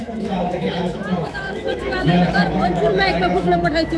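Voices talking close by over crowd chatter, with several people speaking at once.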